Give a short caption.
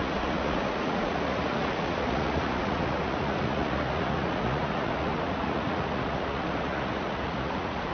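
Rocky river rushing over boulders in white water.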